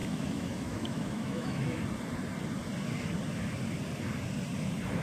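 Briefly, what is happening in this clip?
Steady roar of heavy ocean surf breaking along the beach, the big storm swell left behind by a passing hurricane.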